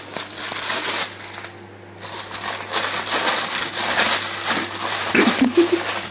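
Baking paper crinkling and rustling as a dog chews and tugs at it, in irregular bursts with a short lull about one and a half seconds in.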